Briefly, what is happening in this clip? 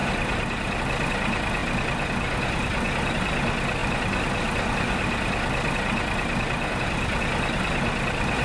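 Heavy dump truck engine running steadily, with a constant high whine over it and a few slight swells.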